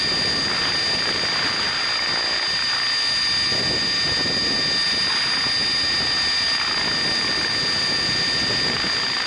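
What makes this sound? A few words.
motor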